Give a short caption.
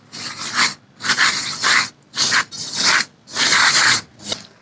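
A hand mixing dry flour in a steel bowl: a run of about seven crunching, scraping strokes as the fingers rub and push through the flour.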